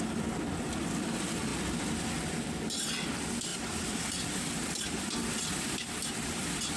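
Baby corn frying in bubbling sauce in an iron kadai, sizzling steadily, with a metal spoon stirring it through; from about three seconds in the spoon scrapes and clicks against the pan every half second or so.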